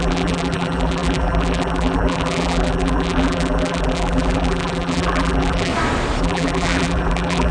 Broadway, Brooklyn, NY, USA - M Train and Rain
Waiting for the M train on Marcy Avenue, Brooklyn.
Heavy rain and thunder.
Zoom h6
New York, USA